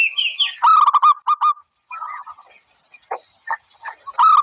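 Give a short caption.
Zebra dove calling.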